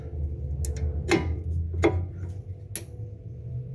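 Brake pads being handled and seated in the caliper bracket, giving sharp clicks: three louder ones a little under a second apart, among a few fainter ones. A low steady hum runs underneath.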